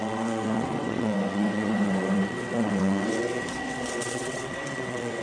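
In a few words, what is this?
vacuum cleaner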